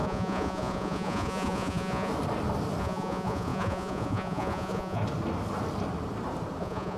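Subway-station escalator running: a steady mechanical rumble with a few sharp clicks, growing a little quieter near the end.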